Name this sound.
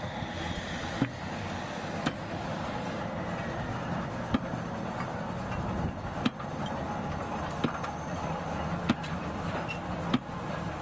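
hammer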